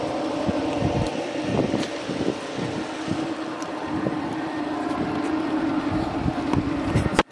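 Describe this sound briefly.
G-scale garden railway train running along its track.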